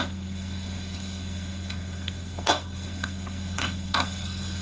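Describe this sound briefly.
Makeup compacts and cosmetic packaging being handled and set down on a pile: a scatter of light plastic clicks and taps.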